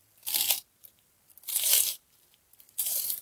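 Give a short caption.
Tortoise biting into and tearing at fresh celery and broccoli.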